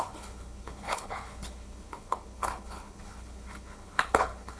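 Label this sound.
yarn on cardboard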